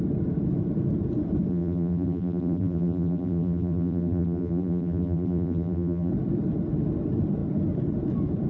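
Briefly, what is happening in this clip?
Boeing 737-800's CFM56-7B turbofan engines at takeoff thrust, heard from inside the cabin.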